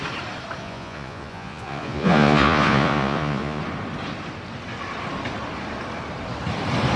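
Street traffic noise with a sudden loud crash about two seconds in, fading slowly, as a burning tower crane's boom breaks off and falls. A second, smaller swell of noise comes about six and a half seconds in.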